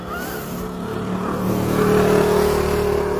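A motor vehicle passes, its engine hum and road noise swelling to a peak a little past halfway, then fading.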